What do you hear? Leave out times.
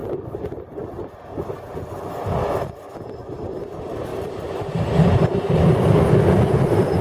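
A Serbian Railways class 441 electric locomotive and its passenger coaches pass close by at speed.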